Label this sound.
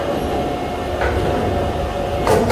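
press brake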